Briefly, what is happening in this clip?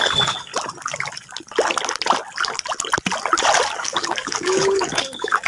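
A dense crowd of magur (walking catfish) thrashing at the pond surface, making a continuous patter of small splashes and churning water.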